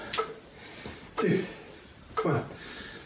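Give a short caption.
Heavy breathing after an exercise interval.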